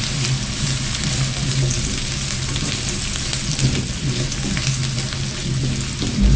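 Chopped onion frying faintly in oil in a non-stick wok, a steady sizzle with fine crackles, as it is stirred with a silicone spatula. A soft low thump near the end.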